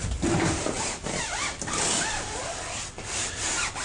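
Foam applicator block wiping tire dressing across a rubber tire sidewall: an irregular soft rubbing with faint squeaks.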